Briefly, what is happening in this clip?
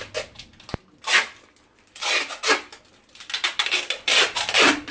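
Clear sticky tape being pulled off the roll in several short strips, each a brief ripping noise.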